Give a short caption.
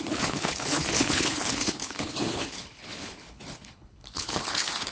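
Clear plastic wrap crinkling and crackling as hands pull it off a rolled canvas tube.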